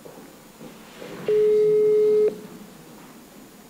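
Telephone ringback tone heard by the caller while an outgoing call rings at the other end: one steady single-pitched tone about a second long, about one and a half seconds in, with the line quiet around it.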